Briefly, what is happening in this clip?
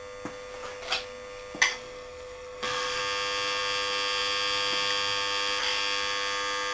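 Electric motor of a Bulkon refrigerant compressor buzzing loudly. The motor is being run with no oil and its connecting rod has just broken.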